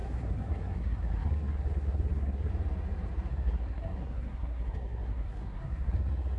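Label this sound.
engine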